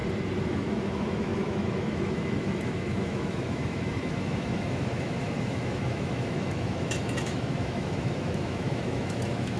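Lumpia frying in oil in a stainless steel pan: a steady sizzle, with a few sharp crackles about six and a half seconds in.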